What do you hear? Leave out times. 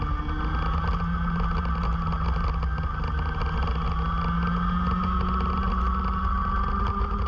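Racing kart engine heard onboard, its pitch climbing and falling as it speeds up and slows.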